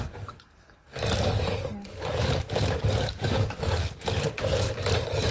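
Floor head of a Silvercrest cordless stick vacuum pushed back and forth over carpet with its motor off, the brush roll and wheels rubbing and rumbling in uneven strokes, starting about a second in.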